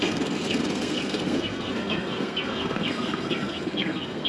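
Audible pedestrian-crossing signal chirping: a rapid, evenly repeating run of falling chirps, long and short in turn, about four a second, over steady street noise.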